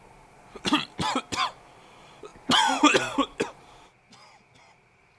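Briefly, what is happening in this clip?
A young man coughing on cigarette smoke.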